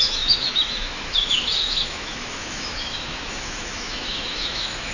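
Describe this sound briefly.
Several birds chirping and trilling almost without pause, short high-pitched calls and quick rising and falling notes, over a faint steady hiss.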